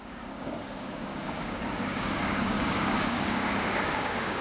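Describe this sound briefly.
Two coupled CrossCountry Class 220 Voyager diesel-electric units running through at speed.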